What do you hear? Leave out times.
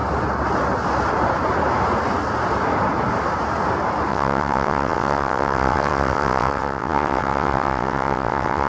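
Bayliner Capri 2052 cuddy-cabin motorboat running at speed: a loud, steady rush of wind, water and engine drone, with wind on the deck-mounted microphone.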